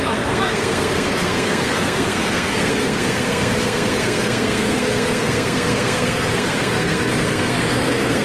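Steady, unbroken machine noise of a large circular saw cutting granite blocks, a wide grinding hiss with a faint underlying hum.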